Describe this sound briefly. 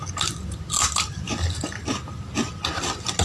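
Close-miked chewing and biting of crisp, deep-fried aloo kachoris and potato curry, with wet mouth clicks and crunching.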